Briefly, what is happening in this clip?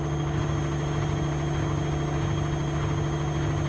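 Vestel CMI 9710 front-loading washing machine on its full 800 rpm spin, running at a steady speed: an even motor and drum hum with a faint regular pulse.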